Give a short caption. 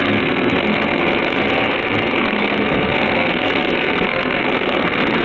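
Truck-mounted Chinook snowblower running and throwing snow: the steady drone of the Ford 2.3L four-cylinder engine that drives the blower hydraulically, mixed with the pickup's own engine.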